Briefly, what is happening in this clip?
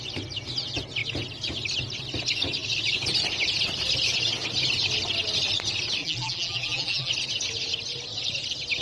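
A brood of Golden Sebright chicks peeping nonstop, many high-pitched calls overlapping into a dense chorus.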